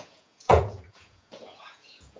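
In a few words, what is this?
dart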